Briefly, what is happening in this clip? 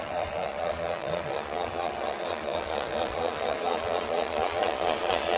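Polar Express S gauge model steam locomotive and coaches running along the track, with a rhythmic chuffing that grows louder as the train comes up to and passes close by.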